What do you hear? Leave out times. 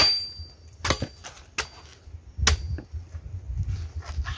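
Machete chopping into the husk of a green coconut: about eight sharp hacks at irregular spacing.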